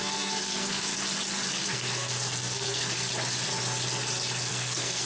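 Bathroom tap running steadily into the sink as the face is wetted for washing with a clarifying soap.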